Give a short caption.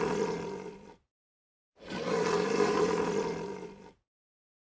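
African buffalo calling.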